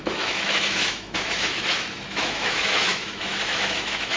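White tissue paper rustling and crinkling as it is unfolded inside a shoe box, in four or so bursts about a second apart.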